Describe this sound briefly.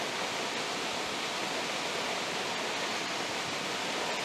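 Waterfall rushing: a steady, unbroken wash of falling water with no pauses or changes.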